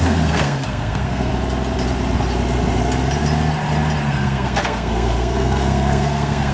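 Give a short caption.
Caterpillar D6R XL bulldozer's diesel engine working hard as the blade pushes soil and boulders, its pitch repeatedly sagging under load and picking up again.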